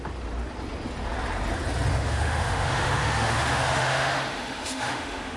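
A large vehicle's engine runs with a heavy low rumble, swelling louder about one and a half seconds in and easing off near the end. A sharp click comes early and another about four and a half seconds in.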